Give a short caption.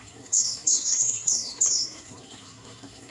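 Pleci buxtoni white-eye singing.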